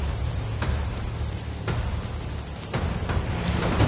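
Steady high-pitched chorus of forest insects, with a few faint ticks.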